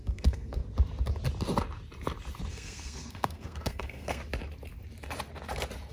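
A kitten's claws scratching and scrabbling at the fabric wall of a pop-up pet playpen: a run of small scratchy clicks and rustles of the cloth.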